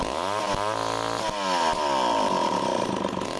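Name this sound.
chainsaw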